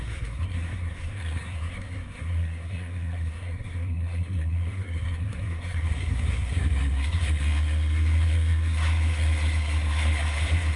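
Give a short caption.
A MINI driving at road speed on a winding road, heard from a camera on its bonnet.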